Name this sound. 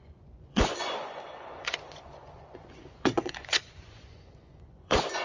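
pistol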